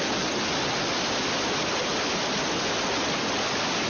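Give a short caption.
Tsunami floodwater rushing through city streets and carrying wreckage: a steady, dense rush of water with no letup.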